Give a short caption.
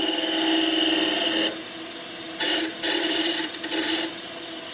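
Wood lathe spinning an elm egg while a hand-held turning chisel cuts into it in several short scraping passes.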